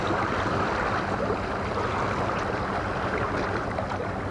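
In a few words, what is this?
water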